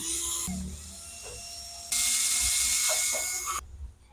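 Power drill-driver spinning screws out of an angle grinder's plastic housing: a short burst right at the start, then a longer run of nearly two seconds from about two seconds in. A few light clicks near the end.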